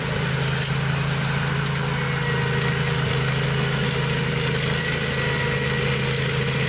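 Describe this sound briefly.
OREC Rabbit Mower RM951 ride-on slope mower's engine running steadily under load on a steep slope while its blades cut through long grass and brush.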